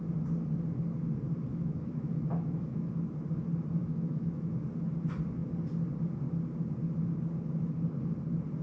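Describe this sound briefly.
Steady low hum of room noise.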